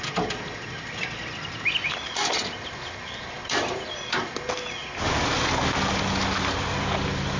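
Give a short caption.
Door of a heavy metal mailbox being opened and shut, giving a few sharp clicks and clanks.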